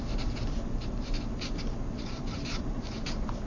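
Sharpie felt-tip marker writing on paper: a quick, irregular run of short scratchy pen strokes.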